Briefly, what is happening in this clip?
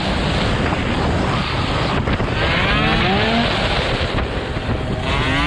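Tuned two-stroke racing scooter engine at full throttle, held at a steady high pitch.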